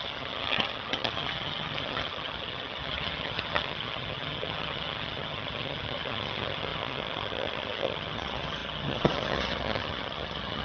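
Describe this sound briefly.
Shallow river water rushing and splashing steadily around a small motorcycle as it is ridden through the river, its engine running under the water noise.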